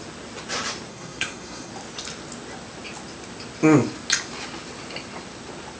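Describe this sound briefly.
Close-up eating sounds from a seafood boil eaten by hand: scattered wet smacks and clicks of chewing and of fingers picking the food apart.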